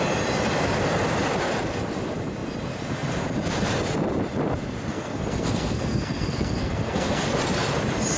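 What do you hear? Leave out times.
Intermodal freight cars rolling past: a steady rumble and clatter of steel wheels over the rails.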